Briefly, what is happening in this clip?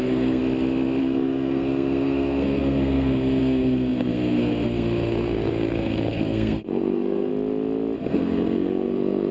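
Husaberg FS570 supermoto's single-cylinder four-stroke engine under way, revs climbing and falling through gear changes and off-throttle stretches.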